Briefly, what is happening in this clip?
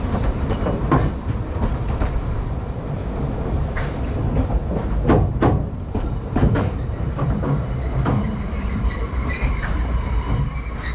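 Narrow-gauge railway carriage on the move, heard from its open-sided carriage: steady rumble and clatter of the wheels over the rail joints.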